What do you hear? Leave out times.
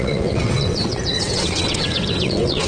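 Wild birds singing.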